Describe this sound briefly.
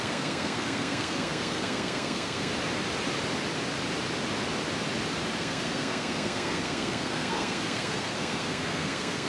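Water pouring over a river weir: a steady, loud, even rushing with no breaks.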